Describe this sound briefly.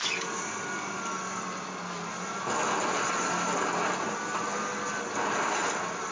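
Excavator demolishing a wood-frame house: its engine running while timber cracks and debris crunches.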